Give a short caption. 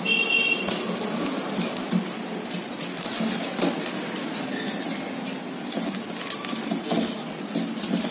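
Hands knotting stiff plastic basket-weaving wire: irregular light clicks, rustles and patter as the plastic strands are pulled through and tightened, with a few brief high squeaks.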